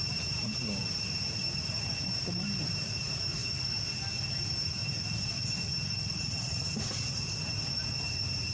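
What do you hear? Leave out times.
Steady, high-pitched drone of insects, an unbroken whine that holds the same pitch throughout.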